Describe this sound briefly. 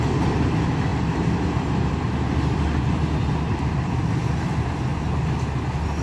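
Green Line Express passenger coaches rushing past close by, their wheels clattering over the rail joints.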